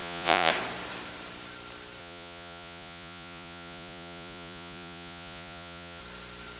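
Steady electrical hum with many overtones on an old film soundtrack, with two sharp clicks close together a little under half a second in.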